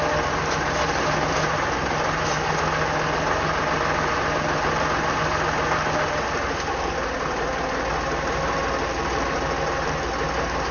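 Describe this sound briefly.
Torpedo TD 55 tractor's air-cooled diesel engine running steadily as it drives through wet snow.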